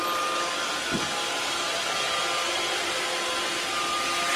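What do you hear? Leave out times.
Robot vacuum cleaner running.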